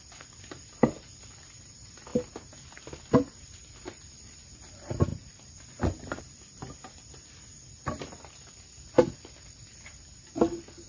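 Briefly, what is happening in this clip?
Machete chopping and trimming wooden sticks into stakes.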